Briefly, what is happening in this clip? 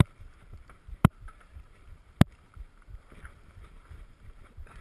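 Mountain bike rolling fast over a dirt trail, heard from a camera on the rider: tyre and trail rumble with wind on the microphone.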